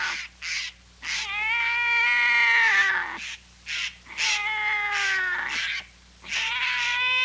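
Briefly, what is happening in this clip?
Cats caterwauling.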